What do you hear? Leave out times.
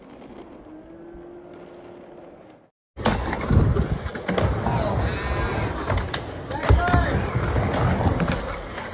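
Skateboard wheels rolling on concrete, with sharp knocks of the board and trucks hitting the ramp.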